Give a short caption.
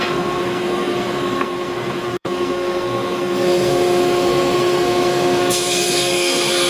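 Table saw running and ripping a 2x4 lengthwise. A steady motor hum carries throughout.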